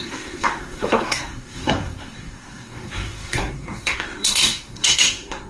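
Clicks and knocks of a mixer grinder's jar and lid being handled and fitted onto the base, with a quick run of sharp clicks about four and a half seconds in.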